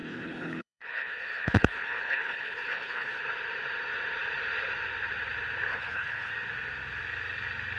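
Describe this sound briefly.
Motor scooter ridden along a wet street: steady engine and road noise with the hiss of tyres on wet tarmac.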